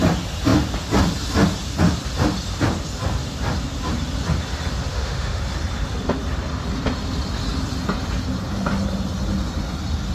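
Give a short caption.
BR Standard Class 4MT steam locomotive passing close by at slow speed. First a steady steam hiss that swells.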